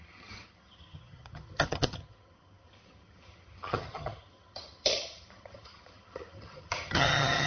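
A small FPV drone being handled and set down on a hard surface, with a rumble and a cluster of sharp knocks about two seconds in, then a few lighter clicks. Near the end comes a brief, steady mechanical buzz, less than a second long, that cuts off.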